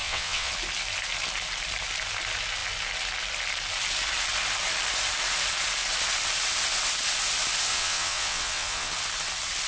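Ginger, garlic and green chilli paste sizzling as it fries in hot oil in a kadhai, stirred with a spatula: a dense crackling hiss that grows louder about three and a half seconds in, then eases off near the end.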